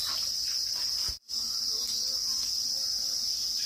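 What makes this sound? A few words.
insects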